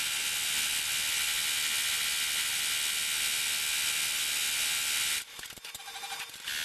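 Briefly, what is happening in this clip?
Multi-needle commercial embroidery machine stitching, a dense fast mechanical chatter.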